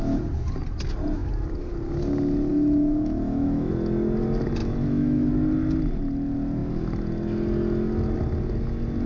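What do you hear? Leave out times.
Lexus LC500's naturally aspirated 5.0-litre V8, heard from inside the cabin as the car accelerates up a winding climb. The engine note rises and falls back repeatedly as the 10-speed automatic shifts and the driver eases off for bends.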